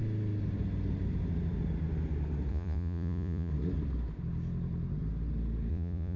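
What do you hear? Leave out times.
A Honda CBR650R's inline-four engine running at low revs as the motorcycle slows down, with road and wind noise.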